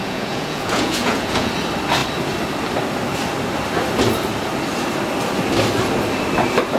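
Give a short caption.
Steady rushing noise with irregular clacks and knocks from footsteps and luggage moving over the floor of an airport jet bridge.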